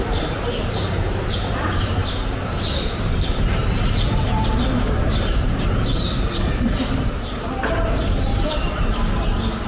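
Small birds chirping over and over, short high chirps coming a couple of times a second, over a steady low outdoor rumble.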